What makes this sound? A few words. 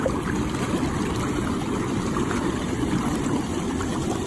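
hot tub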